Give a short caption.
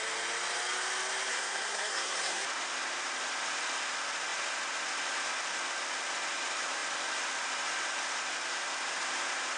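Shopsmith Mark V running steadily with a loud whirring hum.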